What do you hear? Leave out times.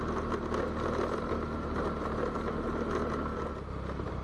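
Motorcycle engine running steadily while riding over a rough gravel road, with scattered clicks from stones under the tyres.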